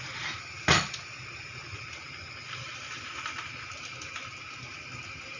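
Beaten egg frying in oil in a frying pan: a steady sizzle with small crackles, and a single sharp knock about a second in.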